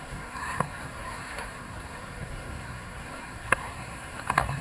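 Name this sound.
rope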